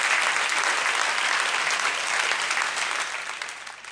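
Audience applause, dense clapping that fades away over the last couple of seconds.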